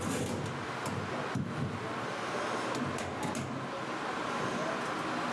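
Steady rush of a commercial kitchen's ventilation fans, with a few light metallic clinks and soft thuds as raw wings are tipped from a wire strainer into wire fryer baskets.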